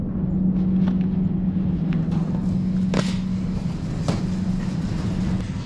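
A camper van being driven, heard with a steady low engine and road drone and a few short knocks.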